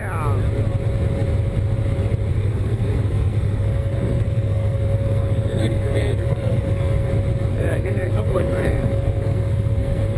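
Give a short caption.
Steady drone of a C-130 Hercules's turboprop engines heard inside the cargo hold.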